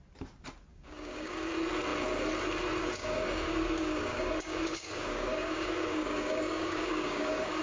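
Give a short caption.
A few scattered metal clinks and knocks.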